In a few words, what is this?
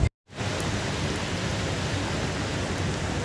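rain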